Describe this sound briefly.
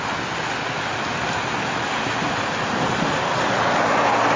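Wind on the microphone over a steady wash of water.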